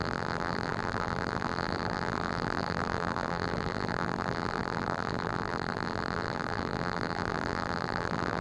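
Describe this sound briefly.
Bixler model plane's brushless motor and propeller running at steady throttle, heard from onboard together with the rush of air: a constant whine over an even roar, without change.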